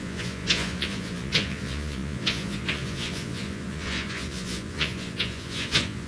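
Chalk on a blackboard being written with: irregular short taps and scrapes, several to a second at times, over a faint steady low hum.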